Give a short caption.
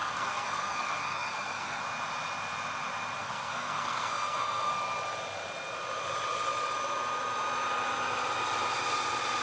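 Small gas turbine of a large radio-controlled scale Eurocopter EC135 model helicopter running with a steady high whine, over the rush of the main rotor.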